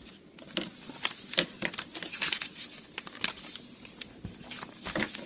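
Printer paper being folded and creased by hand: irregular crackles and rustles as a fold is pressed flat and smoothed down.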